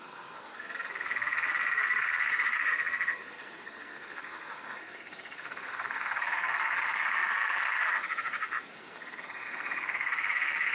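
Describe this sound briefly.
A frog chorus.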